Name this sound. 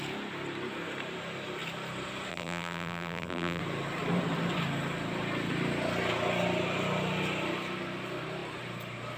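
motorcycle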